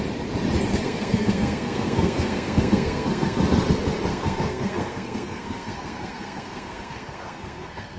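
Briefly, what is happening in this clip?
Passenger coaches of an express train running through a station at speed without stopping: a steady rumble with rhythmic clickety-clack of wheels over the rails.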